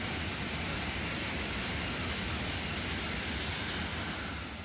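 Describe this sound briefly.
N700 series Shinkansen passing through a station at speed without stopping.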